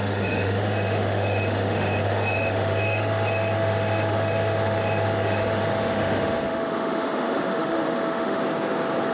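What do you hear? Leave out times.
Heavy truck engine running with a back-up alarm beeping in quick succession.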